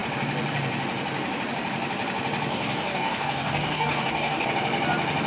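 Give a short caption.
Steady street hubbub: indistinct voices of people standing about over a continuous engine rumble, with no single sound standing out.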